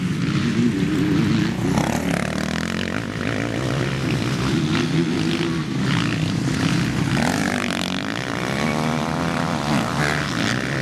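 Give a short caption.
Motocross bike engines revving hard as the bikes race past. The pitch rises and falls over and over as the riders work the throttle, and there is no let-up.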